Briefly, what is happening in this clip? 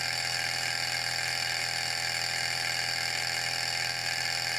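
Sunnytech model Stirling (hot-air) engine, fired by an alcohol lamp, running steadily at speed, a continuous mechanical running sound with a few constant tones.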